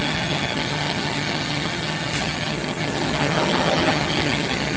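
Fire engine running at a fire scene: a steady, even engine drone with no distinct events.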